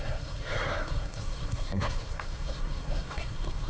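A person biting into and chewing a piece of soft, creamy gorgonzola blue cheese, with small scattered mouth clicks and a short breath about a second in.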